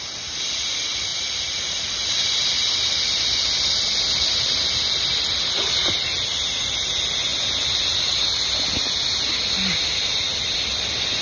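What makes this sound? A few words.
hiss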